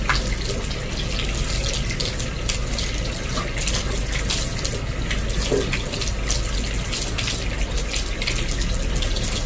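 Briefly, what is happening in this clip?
Water running and splashing steadily in an outdoor bathtub.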